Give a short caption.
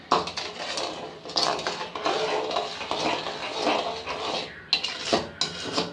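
A perforated metal ladle scraping and clinking against the sides and bottom of a metal kadai as sugar and water are stirred to dissolve the sugar.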